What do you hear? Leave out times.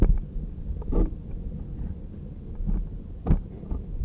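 Rocket stove / Dakota fire pit burning hard with a steady low roar as its draft pulls air through the fire, broken by a few sharp crackles.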